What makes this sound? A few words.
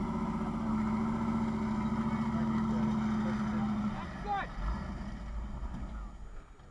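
car engine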